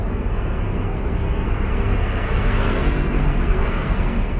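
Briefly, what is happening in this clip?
City road traffic.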